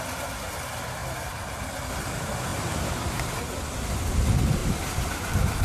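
Aster live-steam Schools class model locomotive running with a freight train of tinplate and wooden wagons on garden track: a steady running noise of steam and rolling wheels, with two short low rumbles near the end.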